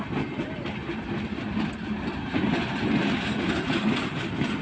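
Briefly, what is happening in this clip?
Bangladesh Railway intercity passenger coaches running past close by: a steady, loud rumble of steel wheels on the rails.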